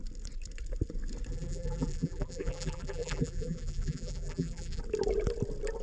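Muffled underwater sound picked up by a hand-held camera during a freedive: a low water rush with scattered clicks and knocks.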